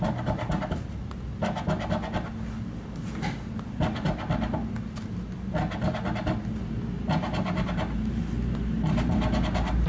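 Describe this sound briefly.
A coin scraping the silver coating off a paper scratch card in short, repeated strokes with brief pauses between them.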